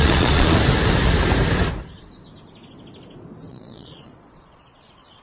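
Loud, steady rushing of a flamethrower's flame jet for about two seconds, cutting off abruptly. Then faint outdoor ambience with a few high bird chirps.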